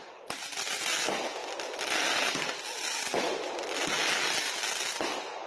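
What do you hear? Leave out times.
Consumer-grade aerial fireworks firing shot after shot.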